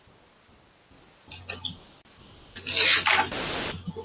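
A couple of faint clicks, then a brief rustle of paper with clicks about three seconds in: a textbook's page being handled and turned.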